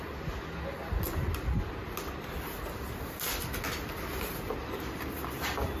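Hands handling a cardboard gift box and lifting off its lid: scattered light taps, scrapes and rustles of cardboard and paper.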